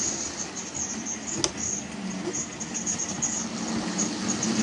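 Lima OO-gauge model Class 117 three-car diesel multiple unit running along sectional track: a high-pitched, flickering whine from the model's motor and wheels over a low rolling rumble, with a single sharp click about one and a half seconds in.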